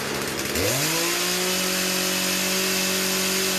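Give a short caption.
Poulan Pro PP4218 two-stroke chainsaw running and being revved after its carburetor's mixture screws were opened up richer.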